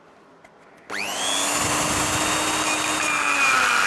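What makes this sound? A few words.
TIG welder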